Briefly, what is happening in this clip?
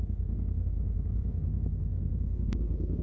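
Polaris RZR side-by-side's engine running steadily at low revs, heard from inside the open cab as it crawls over rocks.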